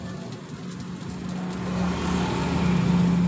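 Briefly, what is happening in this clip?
Rice frying and sizzling in a steel wok, with the wok burner's steady low rumble underneath.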